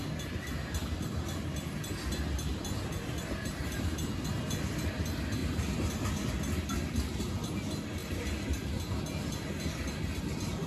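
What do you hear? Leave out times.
Freight train of covered hopper cars and tank cars rolling through a road grade crossing: a steady, loud rumble of steel wheels on the rails, clattering over the crossing.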